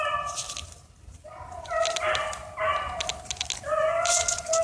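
Rabbit dogs baying faintly, a string of four or five drawn-out howling calls: the pack running a jumped rabbit's trail. A few sharp crackles of twigs or leaves come between the calls.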